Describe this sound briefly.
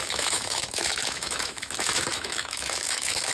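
Plastic packaging of a diamond painting kit crinkling and rustling as it is handled: the cellophane wrap and the strip of plastic bags holding the resin drills.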